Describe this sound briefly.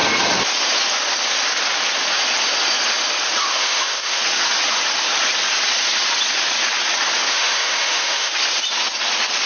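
Freight train passing close by.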